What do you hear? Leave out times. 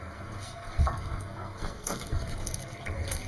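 A puppy and an older dog play-wrestling.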